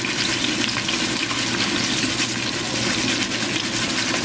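Flour-coated chicken sizzling in hot oil in a pot, a dense, steady crackle, as a fresh piece is lowered in.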